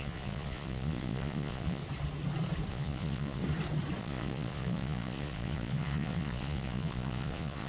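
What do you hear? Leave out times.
Wind buffeting the microphone over choppy lake water, with a steady low hum underneath.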